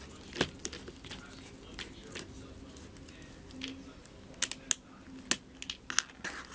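Scattered sharp clicks and light taps of small plastic parts and a hex driver as hands work on an RC drift car's front hub and wheel, several of them close together in the second half.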